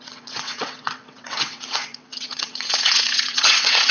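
A trading-card pack wrapper crinkling as it is handled and opened. There is a sharp tap at the start, and the crinkling grows loudest in the second half.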